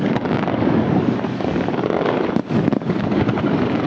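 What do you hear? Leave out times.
Fireworks display: a dense, unbroken barrage of shell bursts and crackle, with many sharp bangs over it.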